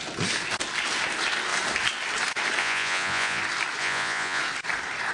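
Audience applauding in a hall, dying away near the end.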